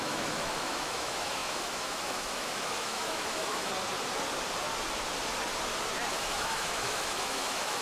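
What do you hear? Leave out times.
Steady rushing noise, like falling water or spraying mist, with a murmur of visitors' voices, echoing under a glass dome.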